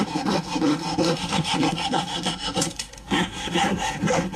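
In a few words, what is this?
hand tool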